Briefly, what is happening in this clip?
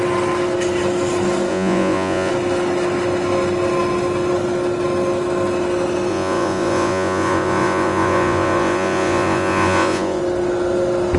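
Bandsaw with a 3/8 inch blade cutting through a thick walnut board, running with a steady hum under the rasp of the blade in the wood.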